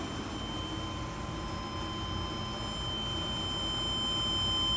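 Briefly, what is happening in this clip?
A steady high-pitched tone from an amplifier test bench driven with a 1 kHz square-wave test signal.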